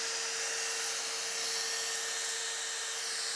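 Cordless circular saw starting up with a quickly rising whine, then running at a steady pitch with a strong hiss as it cuts a taper along a wooden board.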